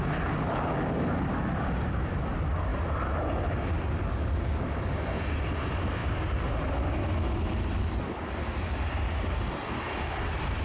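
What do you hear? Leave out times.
A McDonnell Douglas 'Mad Dog' jetliner's two rear-mounted jet engines at takeoff power through the takeoff roll and rotation.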